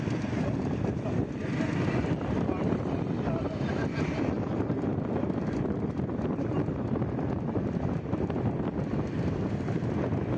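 Shuttle bus under way, heard from inside: a steady rumble of engine and road noise with wind buffeting the microphone and faint voices in the background.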